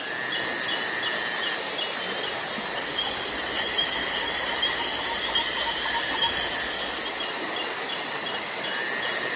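Insects chirping: a chorus of repeating cricket-like chirps over steady shrill insect calls, fading in over the first half-second.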